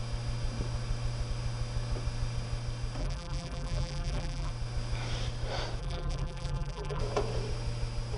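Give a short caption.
Steady low hum with an even hiss underneath, like a fan or electrical background noise, running without change.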